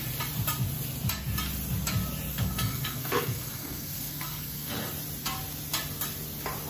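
Steel spatulas clinking and scraping on a flat-top hibachi griddle as diced steak and chicken are stirred and turned, many irregular clicks over a steady sizzle. A steady low hum runs underneath.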